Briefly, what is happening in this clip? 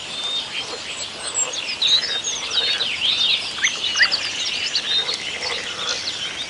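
Many songbirds singing at once: a dense, continuous chorus of short chirps, whistles and trills.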